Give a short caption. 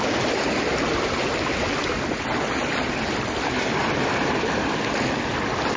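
Shallow sea water washing and sloshing as a person wades through knee-deep surf, with wind on the microphone. The noise swells and eases a few times.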